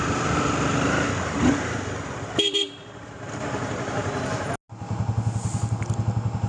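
Honda CBR250R's single-cylinder engine running as the bike rolls slowly through a busy fuel station, with a short horn toot about two and a half seconds in. After a brief dropout near the middle, the engine idles with a steady, even pulse.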